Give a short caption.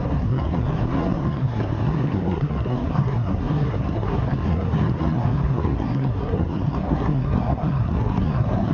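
Wind rushing over a bike-mounted action camera's microphone during a fast road-bike descent at about 50 km/h: a loud, steady low rumble.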